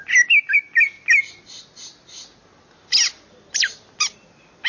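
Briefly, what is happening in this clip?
Cucak ijo mini leafbird calls played as a lure recording: loud, sharp chirps and short rising whistles around 2–3 kHz, in quick bursts separated by short gaps.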